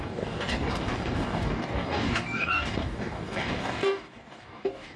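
Strong wind rumbling and rattling against the tent while the door of a small wood stove is worked open, with short metallic squeaks. A sharp metal clank about four seconds in, then much quieter.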